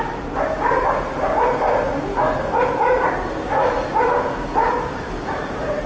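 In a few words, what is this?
dog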